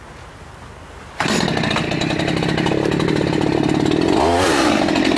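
Chainsaw starting up about one and a half seconds in and running with a rapid idle chatter, then revved up and back down once near the end.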